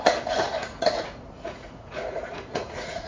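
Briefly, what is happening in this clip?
A glass pickle jar clinking and knocking as it is handled.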